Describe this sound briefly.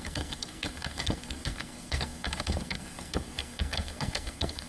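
Computer keyboard typing.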